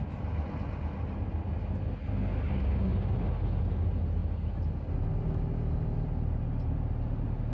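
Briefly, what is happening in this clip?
Heavy truck's diesel engine heard from inside the cab, a steady low drone as the truck rolls slowly down a mountain grade in traffic.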